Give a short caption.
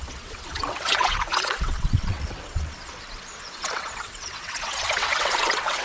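Kayak paddle strokes.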